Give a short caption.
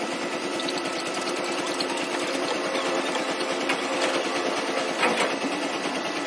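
Dump truck's engine and hydraulic tipping gear running with a steady, fast mechanical rattle as the tipper body lowers.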